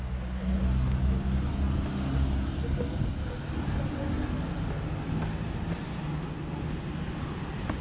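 Motor vehicle engine running close by: a steady low hum that shifts in pitch a few times, over street traffic noise.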